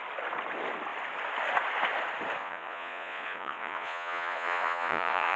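Sea water washing and splashing against shore rocks: a steady wash with small splashes scattered through it.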